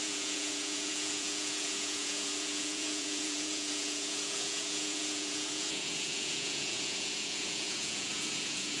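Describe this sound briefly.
CNC router's spindle-driven saw blade running and cutting a wood panel: a loud, steady machine whine with hiss.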